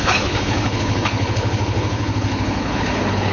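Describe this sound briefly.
Southern Railway 630, a 2-8-0 steam locomotive, is heard working with a heavy rumble and hiss.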